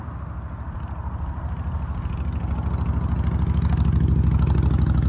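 Helicopter rotor beating in a fast, even pulse, growing steadily louder.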